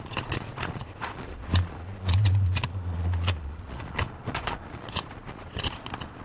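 Light clicks and taps of small metal parts and screws being handled and set into a Rochester 4-jet carburetor's air horn, with a low rubbing rumble about one and a half to three and a half seconds in.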